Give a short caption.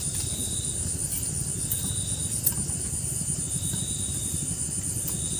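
Night insects calling: a steady high-pitched cricket trill.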